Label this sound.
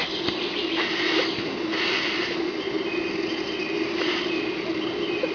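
badger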